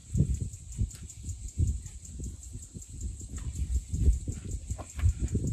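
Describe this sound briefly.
Soft, irregular thuds and knocks of floured scone dough pieces being turned and patted on a wooden chopping board.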